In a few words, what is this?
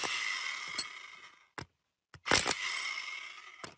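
hammer drill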